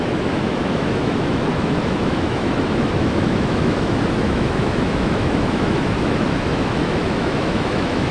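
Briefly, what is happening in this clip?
Large hurricane-swell surf breaking and washing in: a steady rushing noise of whitewater.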